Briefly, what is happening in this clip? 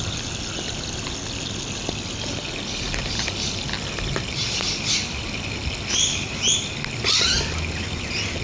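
Steady hiss of water spraying from a leaking garden hose onto grass.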